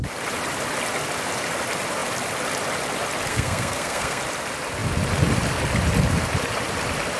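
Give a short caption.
Small moorland stream running over stones, a steady rushing of water.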